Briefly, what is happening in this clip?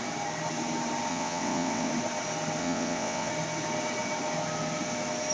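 Sawdust briquetting press machine running.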